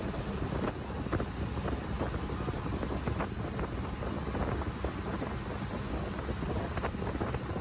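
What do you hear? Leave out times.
Wind buffeting the microphone over a steady low rumble, with scattered small crackles throughout.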